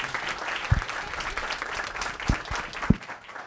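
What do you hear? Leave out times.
An audience applauding.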